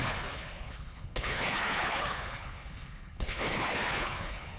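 Umarex .50 caliber CO2 air pistol firing two shots about two seconds apart, each a sharp crack followed by a long echo off the metal walls of a shed; the echo of a shot fired just before is still fading at the start.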